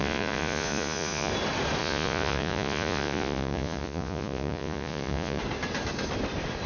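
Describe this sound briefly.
Freight train cars rolling past close by, steel wheels clacking over the rail joints.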